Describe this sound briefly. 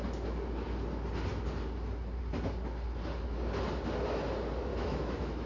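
Cabin noise of a Hankyu 9000-series electric train running.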